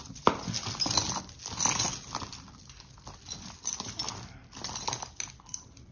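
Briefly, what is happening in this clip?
Metal costume jewelry clinking and rattling as pieces are handled and sorted by hand.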